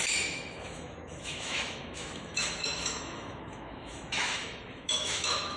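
Scattered metallic clinks, several leaving a brief high ringing, with a few short hissing noises in between.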